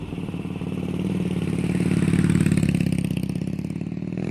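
Motorcycle engine running with a rapid, even pulsing beat, then revving up near the end, its pitch rising.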